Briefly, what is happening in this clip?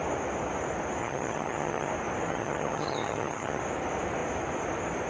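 Steady rush of a distant waterfall.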